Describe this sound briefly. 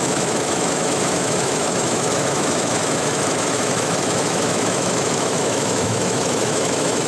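BABA multi-head computerized embroidery machine running steadily, its needle stitching rapidly as the cording attachment couches metallic silver cord onto fabric.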